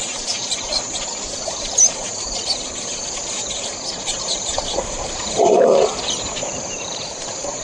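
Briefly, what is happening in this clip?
Outdoor ambience of steady insect chirring, with scattered soft splashes and knocks as elephants wallow and wrestle in shallow muddy water.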